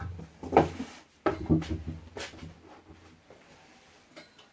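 A few sharp knocks and clunks as the neon sign and its metal frame are handled on the workbench, then a quieter stretch with a few faint clicks near the end.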